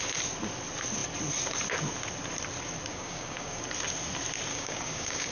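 A young domestic cat purring while it rolls on a bathroom floor, with scattered light clicks and rustles as its body moves on the floor, the sharpest click about one and a half seconds in.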